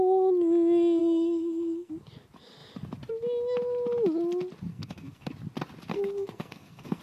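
A person's voice holding long, steady vowel sounds: one about two seconds long at the start, another about a second long in the middle that drops in pitch at its end, and a short one later. In the second half come irregular thuds of a pony's hooves cantering on sand.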